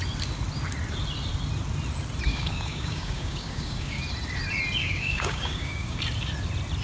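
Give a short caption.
Small birds singing.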